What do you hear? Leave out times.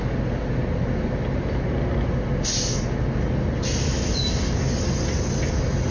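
Cabin sound of a 2007 Solaris Urbino 12 III city bus under way: its DAF PR183 diesel engine running through the ZF six-speed automatic gearbox, with steady tyre and road noise.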